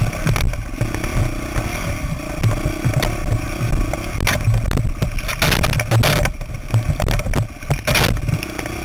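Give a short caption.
Dirt bike engine running at low revs while the bike bumps down a rocky trail, with a rumble of wind or buffeting on the microphone and many sharp knocks and clatters as the wheels strike rocks.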